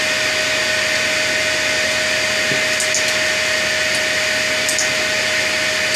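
Computer mouse clicking on the printer's control page: a handful of short clicks, some in quick pairs, over a steady hiss with a faint steady tone.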